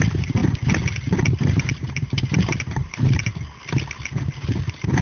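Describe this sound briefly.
Zipline trolley pulleys running fast along a steel cable.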